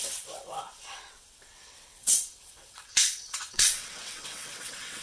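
Small handheld butane torch: three sharp clicks of its igniter about a second apart, the third catching, followed by the steady hiss of the flame.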